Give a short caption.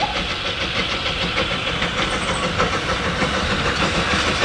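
Steam locomotive hauling a goods train on the approach, its running noise growing steadily louder as it comes closer.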